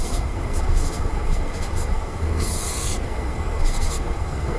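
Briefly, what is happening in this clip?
Stylus scratching and tapping on a tablet screen as numbers are handwritten, in short irregular strokes with brief pauses. A faint steady high tone sits underneath.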